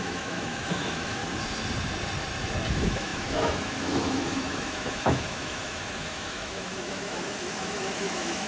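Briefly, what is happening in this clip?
Steam hissing steadily from two double-headed GWR-type tank engines, pannier tank 9681 and small prairie 5541, as they move slowly.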